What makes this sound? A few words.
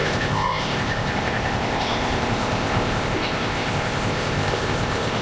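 truck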